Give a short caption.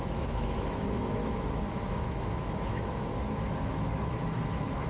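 Steady mechanical background hum with a low rumble and a faint constant whine, unchanging throughout.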